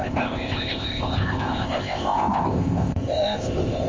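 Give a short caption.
Tracked hydraulic excavator's diesel engine running steadily while it digs silt out of a concrete canal, with occasional sharp knocks. People talk over the engine noise throughout.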